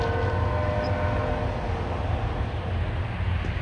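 Diesel locomotive horn holding a chord that fades out about one and a half seconds in, over a steady low rumble.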